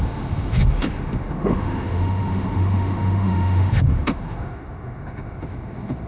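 Car's electric power window motor running for about two seconds with a steady hum and faint whine, ending in a loud thump as the glass reaches its stop. A couple of sharp clicks come about half a second in.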